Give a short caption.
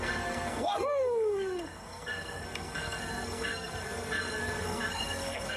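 Amtrak F59PHI diesel locomotive rolling slowly into a station.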